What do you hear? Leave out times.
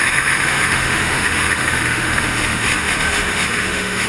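Motorcycle engine running at road speed.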